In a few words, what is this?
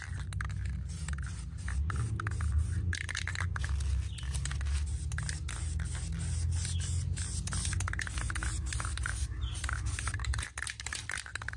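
spray can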